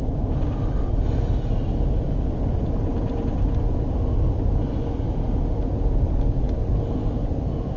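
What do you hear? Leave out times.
Steady low rumble of an Amtrak passenger train car riding along the rails, heard from on board.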